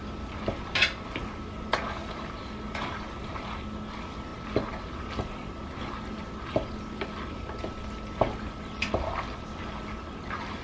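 Wooden spatula stirring a thick ground-beef and tomato meat sauce in a pot, with soft wet stirring sounds and scattered knocks and scrapes of the spatula against the pot over a steady faint hum.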